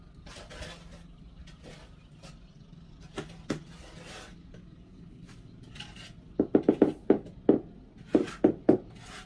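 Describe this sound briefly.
Tile-setting tools scraping and rubbing on mortar and floor tiles.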